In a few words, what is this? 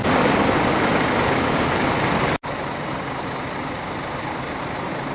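road traffic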